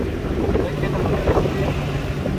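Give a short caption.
Motorcycle engine running at low speed, with wind noise on the microphone.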